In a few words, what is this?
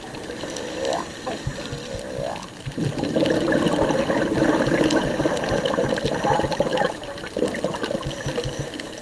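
scuba bubbles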